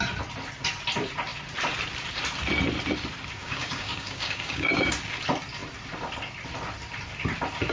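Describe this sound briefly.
Irregular clinks and clatter of a metal wire fry basket as fried potato chips are shaken out onto a plate, with a few louder knocks along the way.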